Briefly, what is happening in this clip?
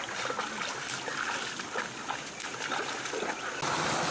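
Stream water rushing over rocks, a steady rush that steps abruptly in level.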